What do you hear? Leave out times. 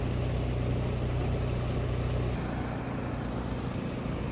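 Airport fire truck engine running steadily under load as it drives its water pump, with the hiss of spray.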